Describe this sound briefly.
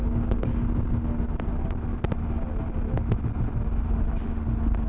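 Motorcycle engine running at highway cruising speed, heard with heavy wind rush and buffeting on a helmet-mounted camera microphone. The engine note holds steady.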